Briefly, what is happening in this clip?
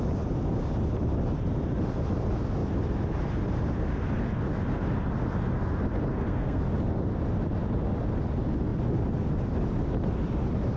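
Steady, loud rush of wind and road noise from a car driving at highway speed, the wind buffeting the microphone.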